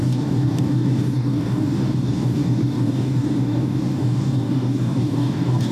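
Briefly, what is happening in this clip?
Steady cabin noise inside a Boeing 757-200 on approach with its flaps extended: a loud, even low drone of engines and rushing air, with faint steady whines above it.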